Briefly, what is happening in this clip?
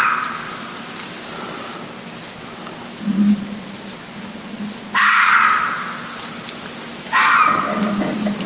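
Red fox calling in the dark.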